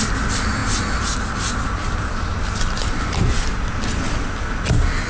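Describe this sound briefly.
Trading cards being handled and flipped through a stack: soft slides and scattered light clicks of card stock, with a few sharper snaps.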